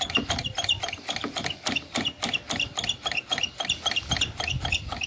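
ATV front brake lever being pumped quickly at the open master cylinder while the brakes are bled, giving a fast even run of clicks, several a second, each with a short high chirp.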